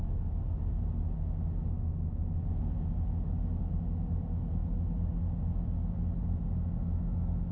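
Diesel engines of a GWR Class 166 diesel multiple unit running under power as the train pulls away from a station stop, heard from inside the carriage as a steady low rumble. The sound cuts out for a split second near the end.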